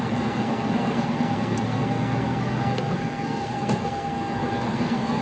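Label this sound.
truck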